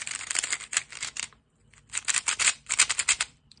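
Moyu WRM V10, a 3x3 magnetic speedcube with a ball core, being turned quickly for its first turns: rapid runs of plastic clicks from the layers, with a half-second pause in the middle. It turns pretty fast and feels a little loose.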